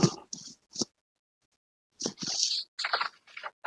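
Mostly near silence, with faint, short rustling and clicking noises scattered through the second half.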